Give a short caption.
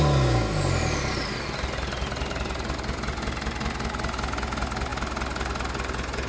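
Mitsubishi Fuso 4D34 four-cylinder turbo diesel engine running.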